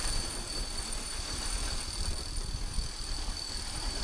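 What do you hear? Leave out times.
Heavy construction machinery running with a steady high-pitched whine over it, mixed with wind buffeting the microphone in a loud, fluttering rumble.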